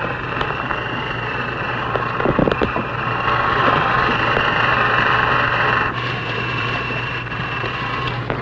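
Steady hiss with a constant low hum, the background noise of an old field-recorded film soundtrack, with a few short knocks about two and a half seconds in.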